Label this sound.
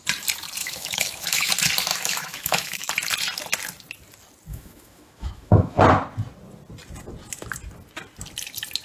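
pouring liquid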